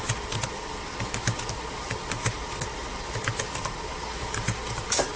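Keystrokes on a computer keyboard: a run of short clicks at irregular spacing, often two close together, over a steady low hum. The keys answer repeated PowerShell script security prompts, typing R for 'Run once' and then Enter.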